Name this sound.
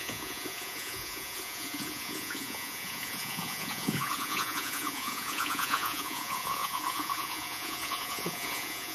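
running water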